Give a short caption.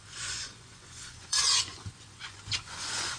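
Close-up chewing of noodles and crunchy vegetables, with many irregular short clicks and wet mouth sounds, and now and then a spoon and fork clinking against the metal wok.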